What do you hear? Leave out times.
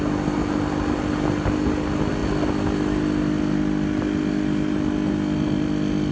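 Two-stroke Yezdi motorcycle engine running at a steady pitch, cruising at constant speed.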